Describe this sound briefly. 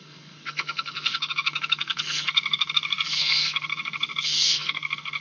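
Barn owls in a nest box.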